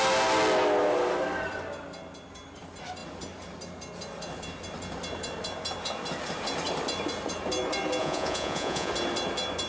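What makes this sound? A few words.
train horn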